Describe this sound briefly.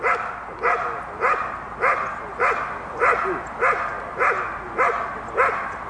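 A dog barking steadily at a hidden helper in a protection-trial blind, the hold-and-bark that marks the helper as found.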